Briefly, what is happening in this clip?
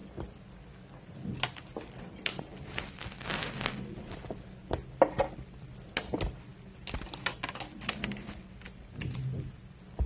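Irregular light metallic jingling and clicking, in scattered clusters, over a faint low steady hum.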